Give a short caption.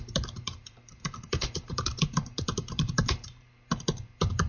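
Typing on a computer keyboard: quick runs of keystrokes, three runs separated by short pauses.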